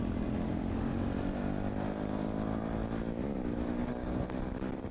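Motorcycle engine running steadily under way at about 60 km/h, heard from the rider's own bike with wind noise; its note rises slowly, wavers briefly a little past halfway, and a single short click comes near the end.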